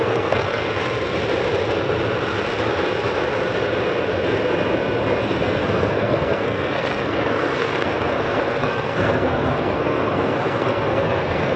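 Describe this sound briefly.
Lockheed Martin F-35B Lightning II hovering in its vertical-landing mode, its F135 jet engine and shaft-driven lift fan running with a steady, loud roar of rushing exhaust and faint thin whining tones over it.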